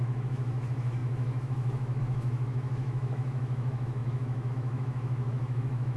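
A steady low hum, loud and unbroken, with a fast flutter in its level.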